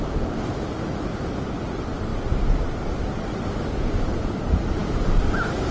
Rocher des souffleurs, saint leu, ile de la reunion
coucher de soleil soir de pleine lune mer agitée !!!